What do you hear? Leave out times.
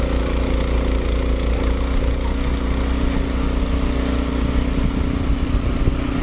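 Gasoline snowblower engine running steadily under load.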